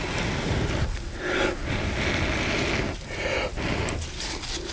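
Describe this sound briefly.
Juniper bark being rubbed and pulled apart by hand to break up its fibres into tinder.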